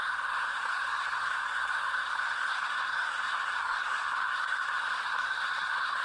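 Steady hiss from a garden-railway sound decoder's loudspeaker mounted on a wagon, an even noise with no pauses or changes.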